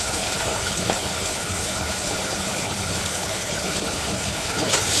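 Sliced onions and green chillies sizzling steadily in hot oil in an aluminium pressure cooker, frying over high flame. There is one light click about a second in.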